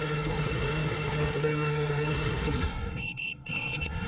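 FPV quadcopter's brushless motors humming at a steady throttle, then the throttle cuts about three seconds in, leaving only a few thin high whines. Near the end the motors pick up again, their pitch swooping up and down.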